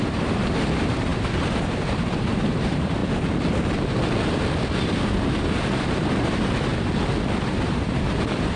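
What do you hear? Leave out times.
Steady road and wind noise of a car driving: a constant low rumble of tyres and rushing air that holds even throughout, with no separate knocks or tones.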